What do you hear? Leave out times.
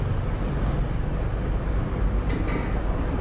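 A steady low rumble of outdoor background noise.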